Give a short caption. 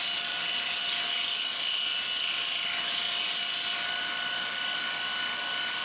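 Bench grinder running with the steel shaft of a pry-bar carbide turning tool held against the wheel, grinding a rounded rub bevel into its underside. The sound is a steady whine with a continuous hiss of metal grinding.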